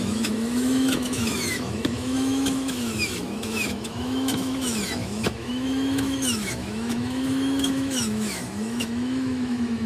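Electric centrifugal juicer running, its motor whine sagging in pitch and recovering every second or so as pineapple pieces are pressed down the feed chute and shredded, with clicks and high scraping sounds from the fruit being ground.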